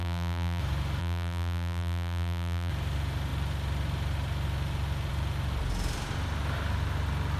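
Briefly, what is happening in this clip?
Wright StreetLite single-deck bus's Daimler diesel engine, heard from inside the passenger saloon: a steady low drone as the bus runs.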